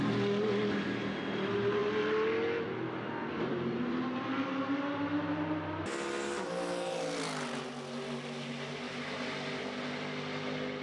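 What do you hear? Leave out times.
GT3 race cars at speed on track. Their engines climb in pitch under acceleration and drop sharply at each upshift, with falling notes as they brake into corners.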